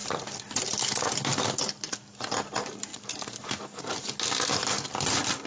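Pens, markers and other plastic stationery shaken out of a fabric pencil case onto a desk, with a run of irregular clatters, clicks and rustles of the case. The loudest burst comes about two-thirds of the way in.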